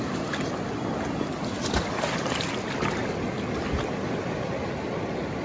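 River water running steadily around the wader's legs, with hands splashing in the shallows about two and four seconds in.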